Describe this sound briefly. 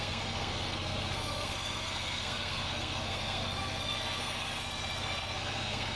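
Band sawmill running and sawing waru wood: a steady drone from the drive with a hiss above it, even throughout with no pauses.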